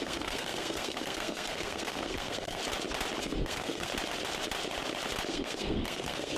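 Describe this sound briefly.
Several rifles firing on a firing line, shots from different shooters overlapping.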